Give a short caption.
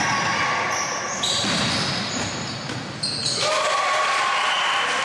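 Game sounds of a youth basketball game on a hardwood gym floor: a basketball bouncing, many short high squeaks of sneakers on the court, and spectators and players shouting.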